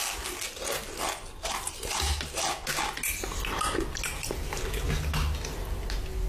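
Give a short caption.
Close-miked eating sounds: a dense run of sharp clicks and crunches from biting and chewing frozen ice cream treats and a crisp waffle cone.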